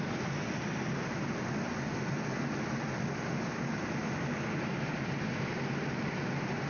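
Supertec 1+6 skip stranding machine (630 mm) running at speed, its rotating bow spinning: a loud, steady, even mechanical noise.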